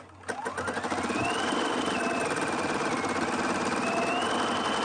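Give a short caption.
Baby Lock Flourish II single-needle embroidery machine stitching out a design: short bursts of stitching broken by brief pauses, and three longer runs in which the motor's whine rises in pitch, holds, and drops again.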